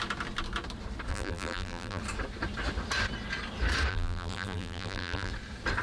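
Irregular knocks, clicks and scraping from hand work on a truck's rear suspension, with a couple of heavier thuds about three and a half and five seconds in, over a steady low hum.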